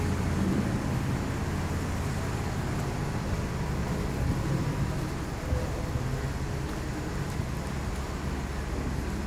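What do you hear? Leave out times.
Steady street traffic rumble with a low engine hum, slowly fading.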